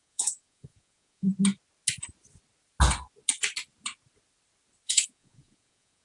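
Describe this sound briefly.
Computer keyboard and mouse clicks, sparse and irregular, as someone types and edits a document.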